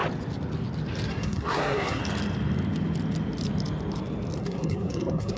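Fishing with a spinning rod and reel: two brief swishes, then a run of fine rapid ticking from about one and a half seconds in, over a steady low hum.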